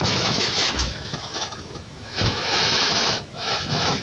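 Close scratching and rustling from puppies scrabbling about and brushing against the phone: a run of quick scratchy clicks in the first second, then two longer rustles in the second half.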